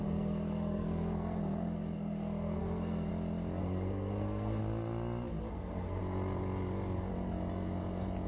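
Hanway Scrambler 250's single-cylinder, air-cooled 250 cc four-stroke engine running while the motorcycle is ridden. The engine note holds steady, climbs from about three and a half seconds in, falls sharply about five and a half seconds in, then holds steady again.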